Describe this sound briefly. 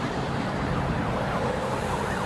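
An emergency vehicle's siren in a fast yelp.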